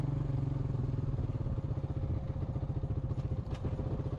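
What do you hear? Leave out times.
Quad bike engine running steadily with a fast, even pulse.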